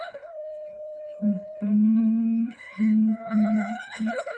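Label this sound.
human voice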